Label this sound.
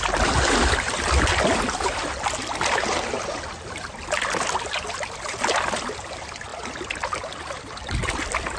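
lake waves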